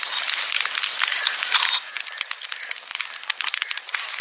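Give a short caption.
A fork scraping and peeling the charred, brittle skin off a fire-roasted tomato on a wooden cutting board.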